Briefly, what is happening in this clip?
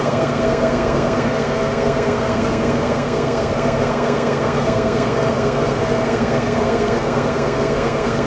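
Light-and-fan combo exhaust fan running with a steady, even hum and whir, a few fixed tones held under the noise without change.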